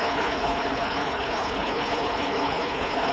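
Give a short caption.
Lenovo System x3650 M2 rack server's cooling fans running, a steady rushing whir with a few constant tones in it.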